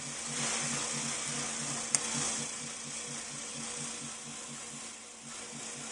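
TSK APM-90A wafer prober stepping from die to die while probing a wafer: a fast, even mechanical pulsing with a hiss that comes and goes. There is one sharp click about two seconds in.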